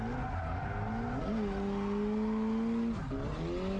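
Mazda Miata drift car's engine heard from inside the cabin, held high in the revs while drifting, with tyre squeal. The revs dip sharply about three seconds in and then climb again.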